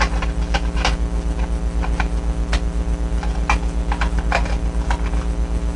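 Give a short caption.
Hard plastic toy parts clicking and knocking as they are handled and tried in place: a scatter of light, irregular clicks over a steady low hum.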